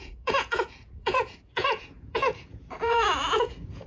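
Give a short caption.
A one-month-old baby crying in short, repeated wails.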